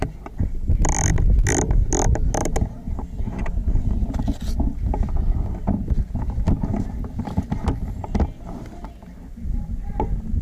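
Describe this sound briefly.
Low rumbling wind and handling noise on a rifle-scope camera.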